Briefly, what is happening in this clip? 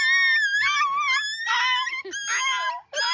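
Toy terriers whining and howling in a run of high-pitched, wavering cries, one after another: excited greeting of their owner after a week apart.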